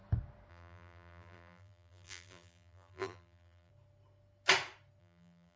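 Kitchen handling sounds: a heavy low thump about a third of a second in, then a faint click and two sharp knocks, the last nearly as loud as the thump, over a faint steady hum.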